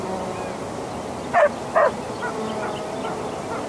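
Two short animal calls, half a second apart about one and a half seconds in, each falling in pitch, over a steady faint background ambience, with a few faint chirps after them.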